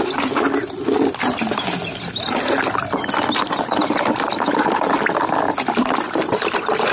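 Thick muddy water sloshing and squelching as a hand scrubs plastic toy trucks in a basin, with irregular clicks and knocks of plastic on plastic.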